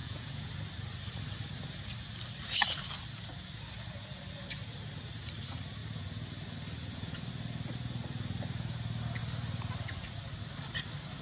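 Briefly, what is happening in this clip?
Steady outdoor background of a continuous low rumble like distant traffic.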